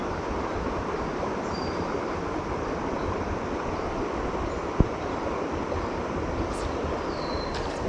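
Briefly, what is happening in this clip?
Steady rush of flowing stream water in a shallow trout-river run.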